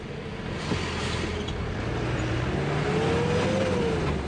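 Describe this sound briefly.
Bus engine heard from inside the bus, running under load, its pitch rising and falling as it revs and changes gear on the hill road.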